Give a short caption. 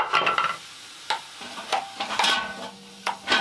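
Metal canning lids clicking as they are set onto glass mason jars one after another.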